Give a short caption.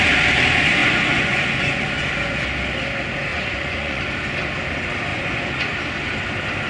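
A car engine running near a kerb, with background voices.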